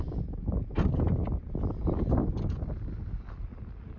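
The rear liftgate of a 2019 Chevy Equinox being unlatched and raised: a few short clicks and knocks over a steady low rumble.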